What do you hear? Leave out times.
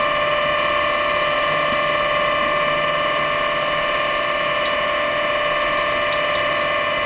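Mini lathe running at steady speed with an even motor whine while it turns a small brass piece.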